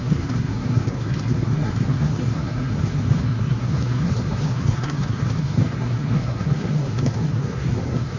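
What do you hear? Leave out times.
Steady low mechanical drone of city background noise: an even rumble that holds level throughout, with a faint hum above it and a few faint ticks.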